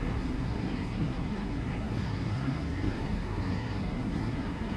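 Steady road noise of a car heard from inside while it drives slowly: a constant low rumble of tyres and engine with no change in level.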